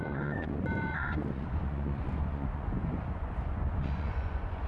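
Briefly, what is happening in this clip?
CSX diesel freight locomotives moving at a crawl, their engines giving a steady low rumble.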